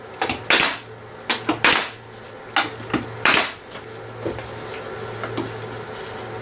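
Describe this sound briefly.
Pneumatic nail gun firing fasteners into wooden bat-house partitions.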